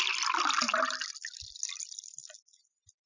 Sound effects > Objects / House appliances
pouring-water-into-glass
Liquid splashing into a glass. Recorded with Zoom H6 and SGH-6 Shotgun mic capsule.
glass, kitchen, pour, water